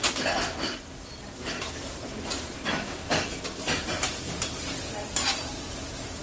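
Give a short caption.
Metal spatulas clacking and scraping on a hot teppanyaki griddle, with food sizzling underneath.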